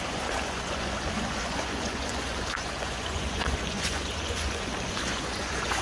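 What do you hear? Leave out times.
Small woodland stream running over rocks, a steady babble, with scattered light clicks and crunches from footsteps on fallen leaves.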